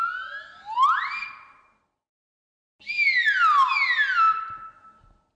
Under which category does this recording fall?
Sound effects > Objects / House appliances